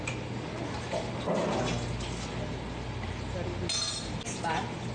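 Kitchen work sounds over a steady ventilation hum: a sharp clink of utensils or dishes just before four seconds in, with voices in the background.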